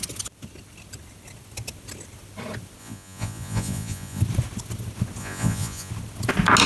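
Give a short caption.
Light clicks and taps from hands handling a battery pack of cylindrical NiMH cells and its wired terminal block.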